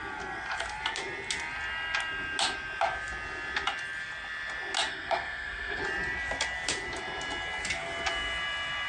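Handheld IPL hair-removal device running with a steady high-pitched whine, broken by a dozen or so sharp clicks at irregular intervals, the loudest in pairs about two and a half and four and a half seconds in and a single one about six and a half seconds in.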